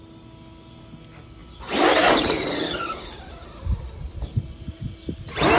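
Radio-controlled monster truck's motor whining in two bursts of acceleration, about one and a half seconds in and again near the end, each rising then falling in pitch. A few light knocks come between the bursts.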